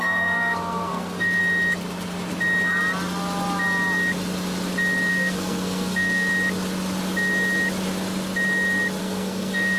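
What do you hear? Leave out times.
Steady truck engine running with a high reversing beep sounding at an even pace.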